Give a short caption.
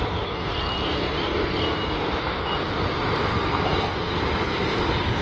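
Steady, even rumble of vehicle noise with no distinct events, the kind of traffic din heard on a city street.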